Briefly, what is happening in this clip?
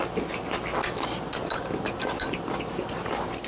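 Close-miked eating.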